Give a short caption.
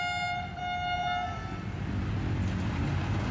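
Pakistan Railways diesel locomotive's multi-tone horn sounding two long blasts as the train approaches.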